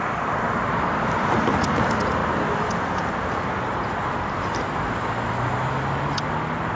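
Freight train rolling past on the rails: a steady, loud rumble of wheels and cars, with a few short high-pitched clicks and squeaks scattered through it.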